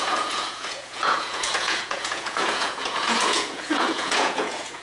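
Plastic toy baby walker rolling and bumping on a wooden parquet floor: scattered clicks and rattles from its wheels and frame, with one sharp knock about a second in as it hits the wall.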